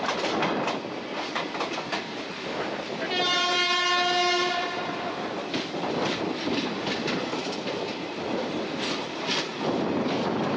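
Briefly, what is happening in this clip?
Passenger train running, heard from an open coach door: steady rumble with wheels clicking over rail joints and points.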